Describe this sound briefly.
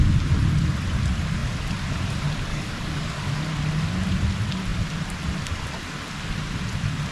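Steady rainfall with a roll of thunder.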